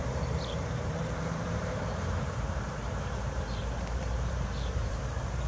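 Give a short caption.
Wind buffeting the microphone as a steady, fluttering low rumble.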